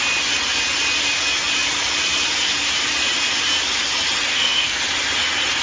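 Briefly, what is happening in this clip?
Jet engine on a VW split-window bus running steadily while the van stands still. It makes a loud, even rush with a thin high whine over it.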